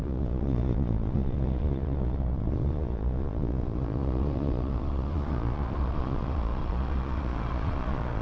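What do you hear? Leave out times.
Steady road noise of a car driving: a low rumble of tyres and engine with wind on the microphone.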